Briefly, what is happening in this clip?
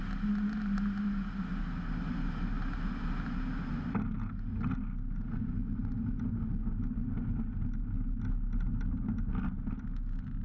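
Storch HS microlight's engine and propeller running steadily at low power on approach and landing, with a constant drone.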